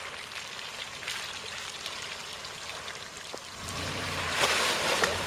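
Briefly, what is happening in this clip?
A Mitsubishi Pajero Sport SUV drives slowly through a deep puddle, its engine humming low as water splashes and sloshes around the tyres.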